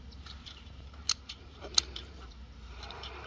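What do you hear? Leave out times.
Hand pruning shears snipping through herb stems: sharp clicks at uneven intervals, with soft rustling of the plants being gathered by hand.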